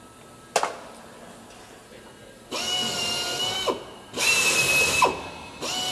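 A hand-held power drill run in three short bursts against the aircraft's aluminium skin panel, drilling holes for the rivets. Each burst is a steady whine that stops abruptly. A single sharp click comes just before them.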